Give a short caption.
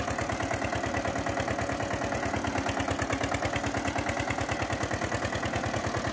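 Old Eicher tractor's diesel engine chugging with a rapid, even exhaust beat as it hauls a trolley overloaded with about 60–65 quintals of sugarcane over soft soil.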